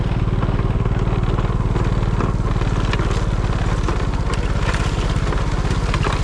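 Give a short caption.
A small step-through motorbike's engine running steadily at low speed, with a fine, even pulsing and scattered light clicks over it.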